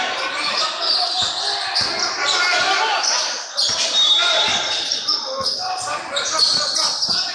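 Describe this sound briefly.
Game sounds of a basketball game in a large echoing gym: a basketball bouncing on the hardwood court and players' feet on the floor, with indistinct voices of players and spectators calling out.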